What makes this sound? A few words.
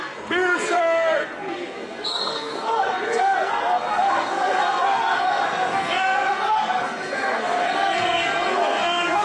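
buzzer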